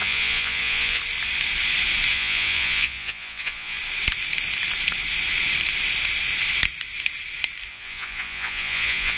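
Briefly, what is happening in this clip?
Wind and rain noise on a motorcycle-mounted camera at road speed: a steady rushing hiss peppered with small ticks of raindrops striking the camera, with a faint engine drone underneath.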